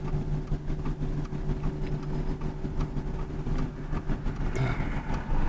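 Car engine idling while stopped, heard from inside the cabin as a steady low hum.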